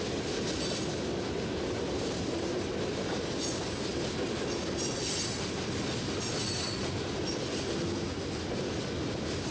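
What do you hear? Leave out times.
Coal train's bathtub gondola cars rolling past close by.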